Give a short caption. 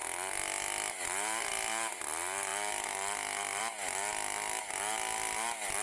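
Chainsaw engine running hard under load as it rip-cuts lengthwise into a large log to slice it into planks. The engine pitch keeps dipping and recovering as the chain bites into the wood.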